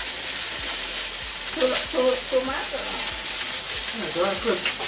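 Sous-vide pork steaks sizzling steadily as they sear in a very hot wok.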